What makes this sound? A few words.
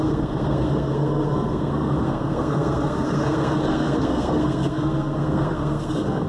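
car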